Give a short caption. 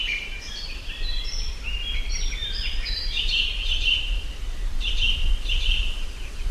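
Songbirds singing, with quick repeated chirps and trills that carry on throughout.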